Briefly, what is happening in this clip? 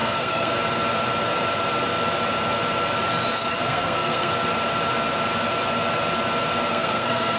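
Combustion air inducer of a 90% sealed-combustion gas furnace running steadily with a thin, high whine over its hum while the hot surface igniter heats.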